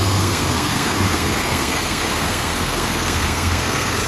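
Artificial waterfall pouring over rock into a pool: a steady, even rush of falling water.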